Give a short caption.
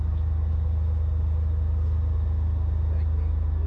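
Steady low drone of the boat's engines running, with faint voices in the background and a few short clicks and knocks.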